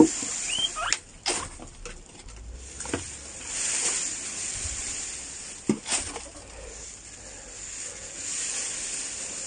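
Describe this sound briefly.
Guinea pigs moving and feeding among dry willow twigs and wood shavings: rustling and pattering, with scattered sharp clicks and ticks.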